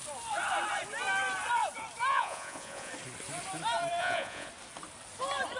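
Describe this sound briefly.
Spectators shouting indistinct, excited encouragement at a cycle speedway race in short, high-pitched calls.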